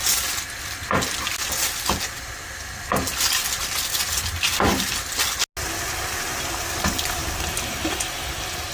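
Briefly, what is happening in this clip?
A kitchen knife slices through processed ham and knocks on a plastic cutting board.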